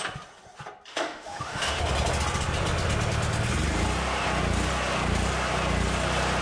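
Predator 9000 portable generator's 459cc single-cylinder engine starting about one and a half seconds in and then running steadily. A couple of light knocks come just before it starts.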